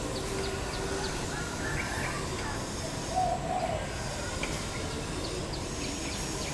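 Steady outdoor ambience with faint, scattered bird calls: a few short chirps about one and a half seconds in, and a brief lower call about three seconds in.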